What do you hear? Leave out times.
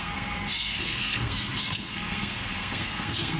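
Automatic three-cavity PET stretch blow molding machine running.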